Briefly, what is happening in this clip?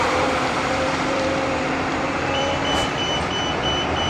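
Liebherr R 946 crawler excavator's diesel engine running under load as it digs and swings.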